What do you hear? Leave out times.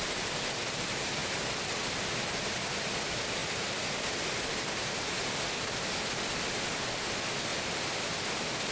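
Spring water of the Mototaki Fukuryusui underflow pouring down a mossy rock face in a dense, steady rush.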